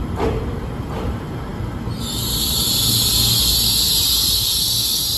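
EMU3000 new Tze-Chiang electric train rolling slowly into the platform with a low rumble. About one and a half seconds in, a loud high hiss sets in and holds for about three and a half seconds as it brakes toward a stop.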